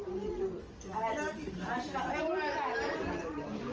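Chatter of a group of adults and children talking over one another, with high, excited voices, growing busier and louder from about a second in.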